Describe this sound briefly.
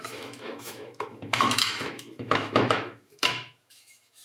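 Hard objects being handled: scattered clicks and knocks.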